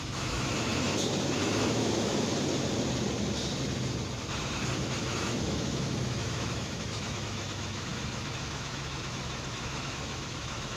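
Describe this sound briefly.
Motor vehicle engine idling steadily, a low hum under an even rush.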